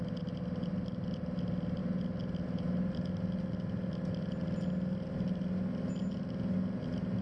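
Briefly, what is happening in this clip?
Campervan engine running at steady road speed through a broken, wire-and-tape-patched exhaust, a continuous drone heard from inside the cab. The exhaust is leaking fumes into the cab.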